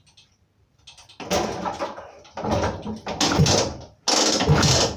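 BSA Bantam D7 motorcycle being rocked by hand on its centre stand, giving irregular clattering and clunking from the frame and fittings as the newly bolted-in engine is shown to be secure. The rattling starts about a second in and grows louder towards the end.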